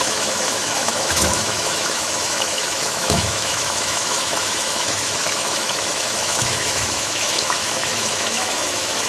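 Honey sauce bubbling and sizzling in a hot wok with a steady hiss. A few soft thuds come as pieces of fried chicken are dropped into it.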